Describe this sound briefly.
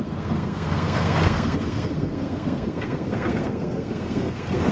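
Low rumble of heavy machinery with swells of clattering, over wind buffeting the microphone.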